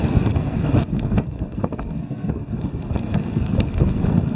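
Wind rumbling on the microphone of a moving dog sled, with scattered light clicks.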